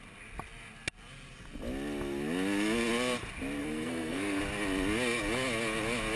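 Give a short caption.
2014 KTM 300 XC two-stroke dirt bike engine revving in short bursts on the throttle.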